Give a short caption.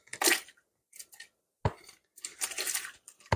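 Raw whole shrimp being pushed with a wooden spoon from a plastic container into a pot of broth: uneven rustling and clattering of the shells sliding against the plastic.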